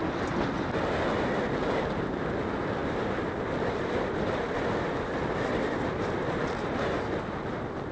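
Strong wind blowing over the microphone: a steady, loud rushing noise.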